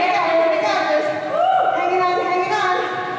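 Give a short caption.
A woman speaking continuously: only speech, with brief pauses.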